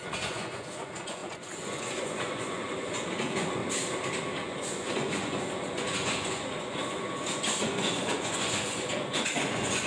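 Continuous loud clattering of workshop machinery, a dense run of small metallic knocks that goes on without a break.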